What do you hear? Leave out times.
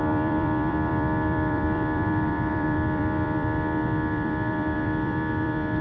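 Airbus A320's IAE V2500 turbofan engines at climb thrust, heard inside the passenger cabin: a steady low rumble with several steady humming tones on top, easing very slightly.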